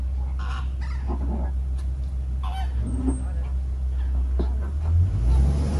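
Safari truck's engine running with a steady low drone, picking up slightly in pitch near the end as the truck moves on. Short honking calls from a flock of greater flamingos on the water break through a few times.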